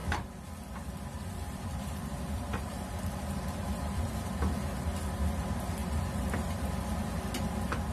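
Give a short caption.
Flat rice noodles (kwetiau) stir-frying in a nonstick frying pan, sizzling steadily, while a wooden spatula scrapes and taps against the pan as the noodles are tossed.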